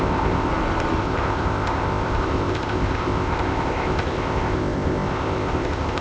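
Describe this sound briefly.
Yamaha R15 M's 155 cc single-cylinder engine held wide open at a steady high pitch near top speed, with heavy wind rush over it. The bike tops out at about 138 km/h and won't climb further, which the rider thinks may be because it is brand new and not yet run in.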